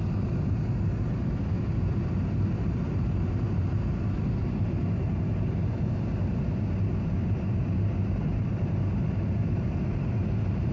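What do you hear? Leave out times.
Jet airliner cabin noise on approach to landing: a steady, loud rumble of engines and rushing air, deepest in the low end, with no change throughout.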